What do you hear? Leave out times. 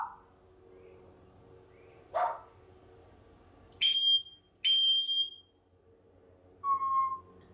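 African grey parrot whistling and calling: about six separate short calls with pauses between.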